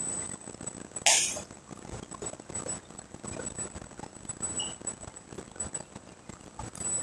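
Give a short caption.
Barbell loaded with bumper plates during a deadlift.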